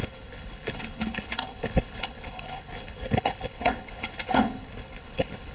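USB cable being plugged into the EV2400 interface box: faint handling clicks and rustle, then two sharper plastic clicks about three and a half seconds in, under a second apart, as the plug is pushed into the socket.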